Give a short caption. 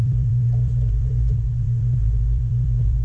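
Steady, loud low hum of large-aquarium pumping and filtration equipment, with a few faint knocks.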